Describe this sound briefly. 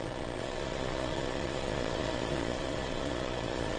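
LS XR4140 tractor's diesel engine running steadily at about 2,500 rpm during a manual DPF regeneration, heard from inside the cab.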